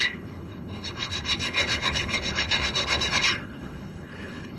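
A sharp metallic clank, then about two and a half seconds of fast, even rasping as a new steel exhaust pipe scrapes against its coupler, growing louder before stopping abruptly.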